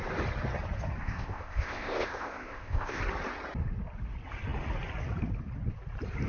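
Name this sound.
lake waves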